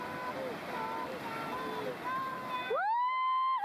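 Whitewater rushing through a river rapid, with high-pitched voices calling over it. About three seconds in the river noise cuts out abruptly and a loud siren-like tone takes over, rising, holding with a brief dip, then falling away.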